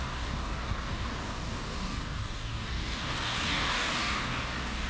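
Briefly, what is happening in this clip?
City street traffic.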